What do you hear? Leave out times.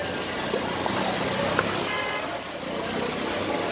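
Fish-market background: distant voices and a steady high-pitched tone.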